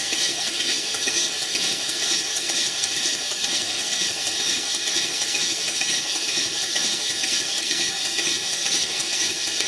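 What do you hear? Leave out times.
Large twin-cylinder model steam engine running steadily: an even, fast mechanical clatter from its cranks and valve gear over a steady hiss.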